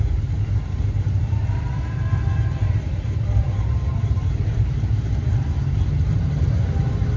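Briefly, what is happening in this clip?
A supercharged 392 Hemi V8 in a RAM 1500 pickup and a Dodge Challenger's V8 idle loudly at a drag strip's starting line.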